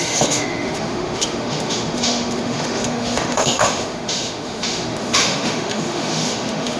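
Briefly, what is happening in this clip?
Fingers picking food off a ceramic plate, with light clinks and scrapes against the plate over a steady background hiss.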